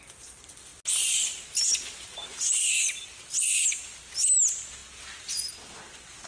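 Young long-tailed macaque screaming: a series of loud, high-pitched cries, some falling in pitch, about one a second, starting about a second in.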